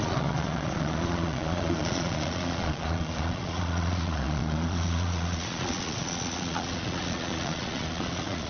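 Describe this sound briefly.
Scania T500 truck's V8 diesel engine running, its low note shifting as the truck moves.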